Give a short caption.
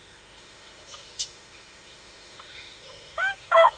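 Wild turkey gobbling.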